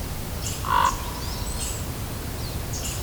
Woodbury Village Rd, Ainsworth Hot Springs, BC, Canada - Morning. Hazy sky, looking at Kootenay Lake
9 August 2018, 07:20